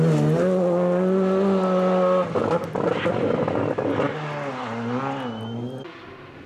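Rally car engine at high revs, held near one pitch and then broken off by a shift about two and a half seconds in. It revs up and down again, then fades as the car pulls away, with a few sharp pops from the exhaust.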